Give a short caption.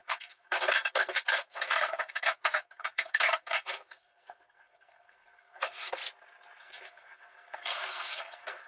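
Cordless electric screwdriver driving screws into a keyboard's bottom panel.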